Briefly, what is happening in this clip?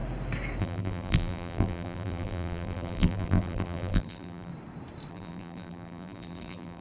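Kitchen food-prep sounds over a steady low hum.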